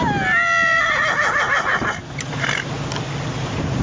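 A horse whinnying once: a call of about two seconds that starts high, slides down in pitch, then ends in a shaky quaver.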